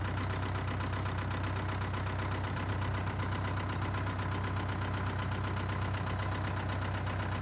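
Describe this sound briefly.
Ford 5000 tractor's four-cylinder diesel engine on a cold start: two faint clicks.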